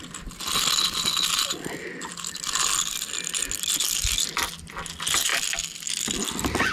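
Handling noise of a just-landed largemouth bass held in hand: four or five bursts of crackly rattling and clicking, each about a second long.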